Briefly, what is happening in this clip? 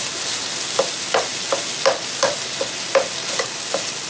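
Sliced kielbasa sizzling in a large nonstick frying pan.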